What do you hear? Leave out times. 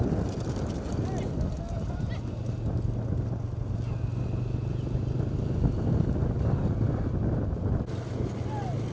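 Motorcycle engine running, with voices shouting over a constant rush of noise.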